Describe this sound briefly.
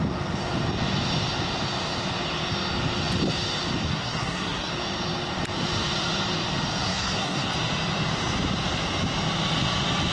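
Airbus A321-231's two IAE V2500 turbofans spooling up for takeoff.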